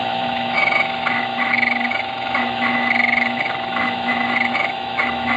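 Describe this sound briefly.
Key-cutting machine running, its cutter grinding a duplicate key from a blank with a steady whine.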